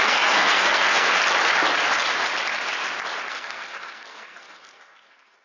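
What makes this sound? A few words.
audience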